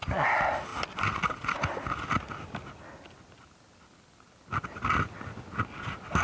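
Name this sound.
hand saw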